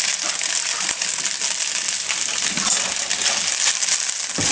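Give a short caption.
Linguine and vegetables sizzling in butter in a stainless steel sauté pan, a steady high hiss, with a few scattered clicks.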